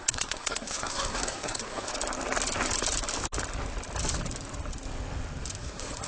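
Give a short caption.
Mountain bike riding along a dirt singletrack.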